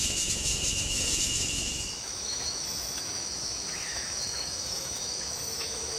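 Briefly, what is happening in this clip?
Night-time rainforest insect chorus: steady, high-pitched trilling from many insects.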